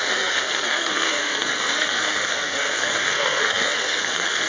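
Splash pad water jets and sprayers hissing steadily as they spray onto the wet pad, with faint children's voices underneath.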